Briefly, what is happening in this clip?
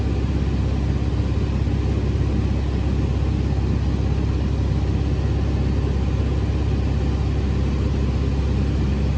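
Steady, unchanging drone of a light spotter plane's propeller engine, heard from inside the cabin.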